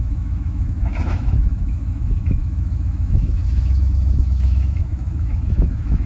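A vehicle engine running steadily while a truck-mounted boom hoists a heavy log, with a short scrape about a second in and a few clanks near the end.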